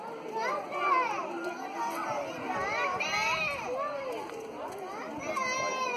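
Many children's voices talking and calling out over one another, a steady hubbub of young voices.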